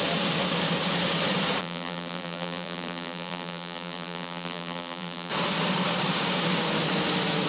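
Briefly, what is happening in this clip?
Embraer A-29 Super Tucano turboprop taxiing, its engine and propeller running with a steady low drone that falls slightly in pitch as it passes.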